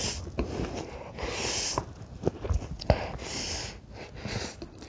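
A person eating very spicy instant noodles: three hissing slurps about a second and a half to two seconds apart, with wet chewing clicks between them.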